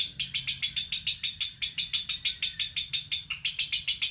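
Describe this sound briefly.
Caged lovebird chattering.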